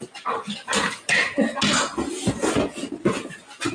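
Objects being moved around in a cardboard box, with irregular clattering and knocking as they hit each other and the box.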